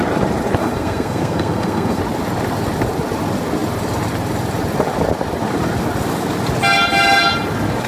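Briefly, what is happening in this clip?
Miniature railway train running along its track with a steady low rumble.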